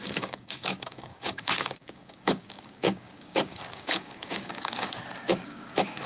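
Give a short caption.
Hands squishing and pressing thick slime, a dense run of sticky crackles and pops as air pockets burst.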